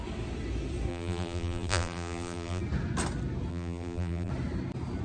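Wire grocery shopping cart rolling over the store floor with a steady low rumble, and two sharp knocks a little over a second apart as items are set into the basket.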